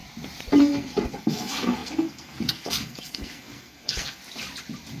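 Thin wooden rolling pins and hands working flatbread dough on a floured cloth: irregular taps, knocks and pats as the dough is rolled out and slapped.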